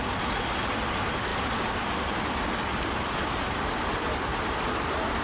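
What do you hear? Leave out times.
Steady rushing of a fast-flowing river.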